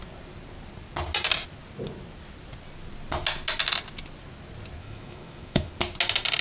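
Scissors snipping off the excess wire leads of diodes and a capacitor on a hand-built bridge rectifier: three quick clusters of sharp metallic clicks, about two seconds apart.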